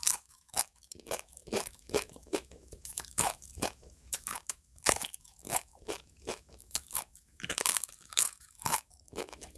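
Close-miked chewing of crisp food, a steady run of crunches about two a second.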